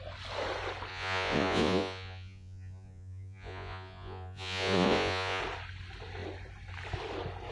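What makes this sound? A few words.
waves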